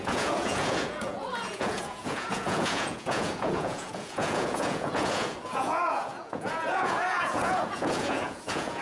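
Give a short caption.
Repeated thuds of wrestlers' bodies hitting the ring canvas, with voices shouting over them.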